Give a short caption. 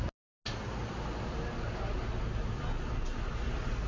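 Steady low rumble, like a vehicle engine running.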